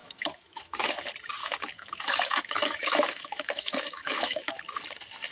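Water-soaked sand block crumbled and squeezed between bare hands in a basin of water: gritty wet crunching and squelching, with water dripping and splashing, a sharp click under half a second in and dense crackling from about half a second in.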